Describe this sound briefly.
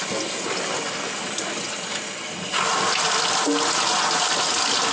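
Kitchen tap running into a stainless steel sink, the water splashing over tie-dyed cloth being rinsed of leftover dye.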